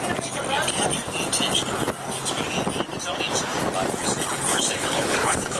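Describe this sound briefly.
Indistinct voices over a steady rushing noise.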